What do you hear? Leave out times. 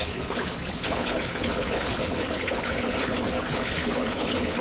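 Kitchen tap running into a sink as hands are rinsed under the stream.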